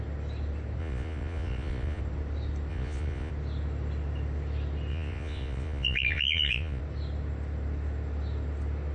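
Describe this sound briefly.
Caged white-eared bulbul calling.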